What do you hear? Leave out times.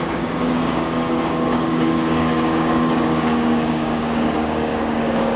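An engine drones steadily.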